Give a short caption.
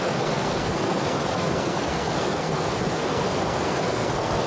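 Waterfall heard from right at its lip: a steady, loud rush of water pouring over the rock into the plunge pool below.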